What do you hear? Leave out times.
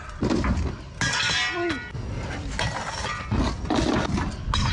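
Stunt scooters landing and grinding on a metal rail and ledge box: a series of sharp metallic clanks, some ringing briefly, over the low rumble of small hard wheels rolling on concrete.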